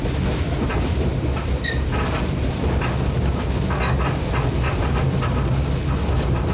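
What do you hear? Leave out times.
Passenger train running at speed, heard from inside the carriage: a steady low rumble of wheels on the track with continual rattling and clicking.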